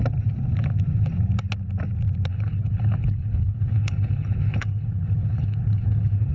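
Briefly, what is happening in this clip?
Steady low rumble of wind buffeting the camera microphone and tyres rolling on tarmac as a mountain bike descends a paved road, with scattered sharp clicks and rattles from the bike.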